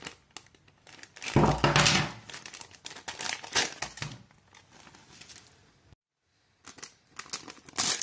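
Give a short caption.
Clear plastic LEGO polybag crinkling and tearing as it is pulled open by hand, with the smaller bags of bricks inside rustling.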